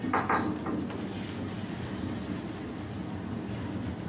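Two quick clatters of kitchen utensils and dishes about half a second in, then a steady low background noise.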